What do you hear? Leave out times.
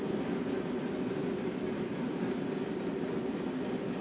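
Machinery in a grain store running.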